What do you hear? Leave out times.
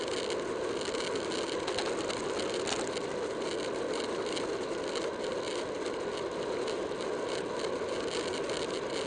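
Steady rush of wind and road vibration on a camera riding on a racing bicycle at about 25 to 29 mph, with a couple of sharp clicks.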